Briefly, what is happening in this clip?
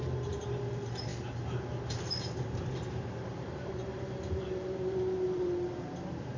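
Inside a 2007 New Flyer D40LF diesel city bus under way: its 8.9 L Cummins ISL engine and drivetrain run with a steady drone, with a few sharp rattles.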